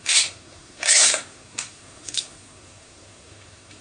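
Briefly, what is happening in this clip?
Baikal IZH MP-53M spring-piston break-barrel air pistol (.177) firing a shot over a chronograph, with sharp mechanical clacks from the gun.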